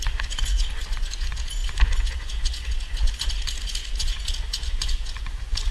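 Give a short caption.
Shoes tapping and scuffing on the rock wall during an abseil, with rope gear rattling.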